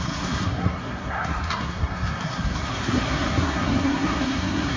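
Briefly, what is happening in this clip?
Autocar Xpeditor front-loader garbage truck running, its engine revving with a steady tone at times as the hydraulic forks lift a dumpster up over the cab.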